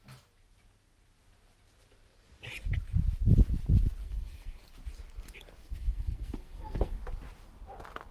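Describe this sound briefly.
Camera handling and walking noise.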